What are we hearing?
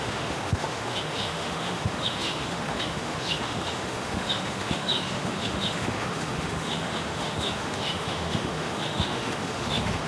Light Rain with Birds in the background.
rain, birds, light, field-recording, nature